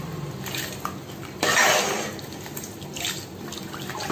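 A steel ladle stirring a watery mutton masala in an aluminium pot: the liquid sloshes in several short strokes, the loudest a little before halfway, with the ladle knocking against the pot.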